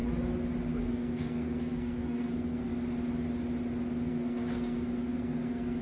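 A steady machine hum holding one constant pitch with fainter overtones, with a few faint brief clicks about one and a half seconds in and again near five seconds.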